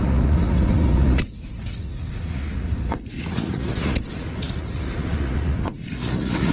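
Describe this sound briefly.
Fireworks going off.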